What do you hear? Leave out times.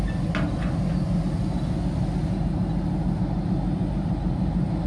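Diesel locomotive's engine running with a steady low hum as it creeps past at close range.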